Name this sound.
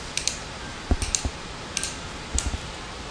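computer mouse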